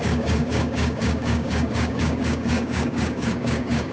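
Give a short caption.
High-pressure water spray from a PDQ LaserWash M5 touchless car wash hitting the car, heard from inside the car's cabin over the low hum of the wash pump.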